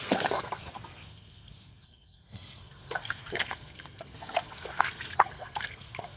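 A person in rubber waders wading in shallow pond water, sloshing and splashing in irregular strokes as legs and a gloved hand move through the water, with a brief lull about one and a half seconds in.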